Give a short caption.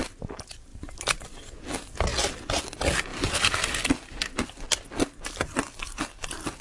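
Soft shaved ice coated in powder being bitten and chewed close to a microphone.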